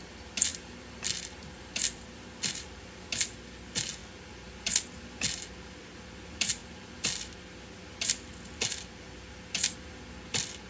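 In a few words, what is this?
steel pins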